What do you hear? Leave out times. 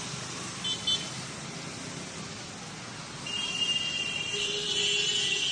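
Street traffic running steadily, with vehicle horns.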